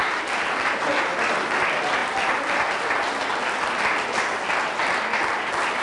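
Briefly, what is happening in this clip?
Audience applauding, many hands clapping steadily and without a break.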